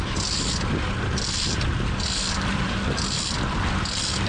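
Outboard motors running with a steady low rumble and wind buffeting the microphone, with a hissing rush that swells and fades about once a second.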